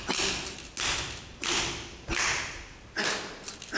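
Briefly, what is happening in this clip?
Sanchin kata testing (shime).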